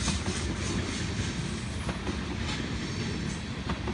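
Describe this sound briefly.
Tank cars of a long Union Pacific oil train rolling past: a steady rumble of steel wheels on rail with a regular clickety-clack as the wheels cross rail joints.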